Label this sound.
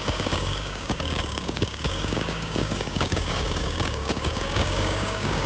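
tractor engine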